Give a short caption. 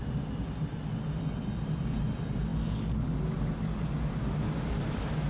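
City road traffic.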